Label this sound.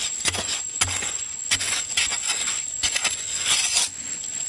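digging tool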